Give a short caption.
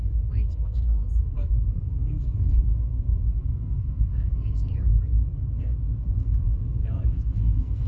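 Steady low road rumble of a moving car, heard from inside the cabin.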